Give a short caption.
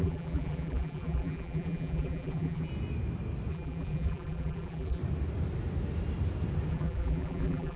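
Steady low rumble of an approaching ZCU20 diesel-electric locomotive, with faint thin high tones now and then.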